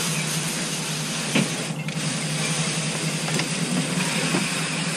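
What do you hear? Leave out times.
Garden hose spraying water onto a sailboat's hull and deck: a steady hiss.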